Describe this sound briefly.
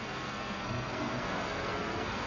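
Single-deck city bus engine running as the bus drives along and turns, over steady road traffic noise.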